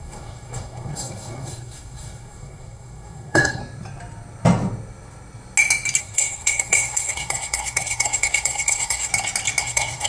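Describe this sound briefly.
A teaspoon and ceramic cups clinking on a kitchen counter.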